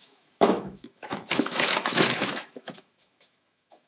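Packaging and cardboard game boxes being handled, crinkling and rustling, starting with a knock about half a second in and dying away after about three seconds.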